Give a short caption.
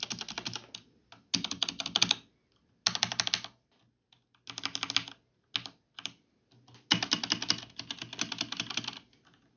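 Corsair K68 mechanical keyboard with linear Cherry MX Red switches being typed on.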